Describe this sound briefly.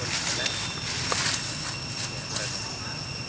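Forest ambience: a steady low hum and a few thin steady high tones, broken by several short rustles or crunches.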